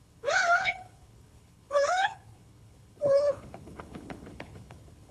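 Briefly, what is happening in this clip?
A Muppet character's high-pitched voice giving five short calls that rise in pitch, with pauses between them.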